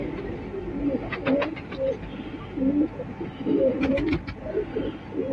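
Domestic pigeons cooing: soft, low, wavering coos that come and go, with a few light clicks.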